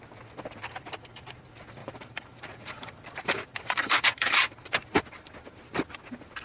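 Scattered metallic clicks and clinks of hand tools and a socket on an extension handled against an engine's connecting-rod caps, with a louder cluster of clinks about three and a half to four and a half seconds in.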